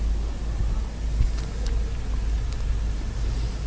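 Steady low hum of room tone, with a few faint ticks.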